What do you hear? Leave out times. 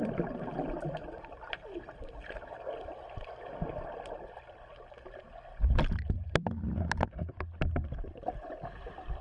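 Swimming pool water heard from underwater: gurgling and bubbling as swimmers dive and move through the water.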